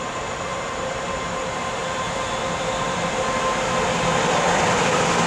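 Taiwan Railway EMU500 electric multiple unit pulling out of the station and drawing nearer. Its running noise, with a faint steady whine, grows steadily louder.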